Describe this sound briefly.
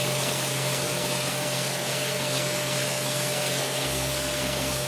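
Electric sander with 80-grit paper running steadily against a grafiato-textured wall, grinding down the old texture: a continuous motor hum with a steady whine over the abrasive noise.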